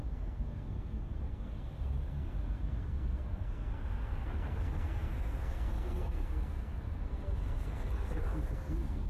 Saint-Gilles, Belgium - Depot King
At the entrance of a depot for trams. Koningslaan.
Binaural.